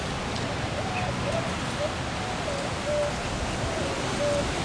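Wind blowing through a large leafy tree, a steady rustling hiss with some low rumble. Short, soft, low bird calls repeat every second or so.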